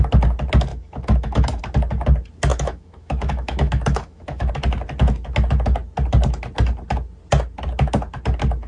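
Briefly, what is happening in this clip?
Fast, continuous typing on a low-profile computer keyboard: rapid, irregular key clicks with short pauses.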